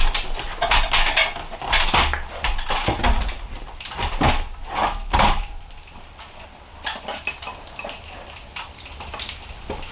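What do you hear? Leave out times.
Irregular knocks, taps and clatter with short scraping stretches: wooden ceiling boards and tools being handled and fitted overhead from a ladder.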